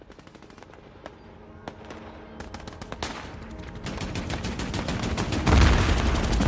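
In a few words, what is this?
gunfire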